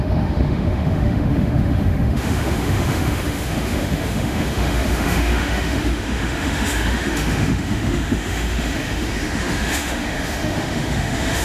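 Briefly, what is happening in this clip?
Canadian National freight train's cars rolling past at a grade crossing: a steady low rumble with wheels clicking over rail joints.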